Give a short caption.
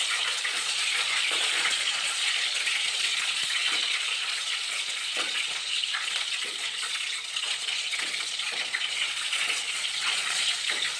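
Pieces of fish frying in hot oil in a pan.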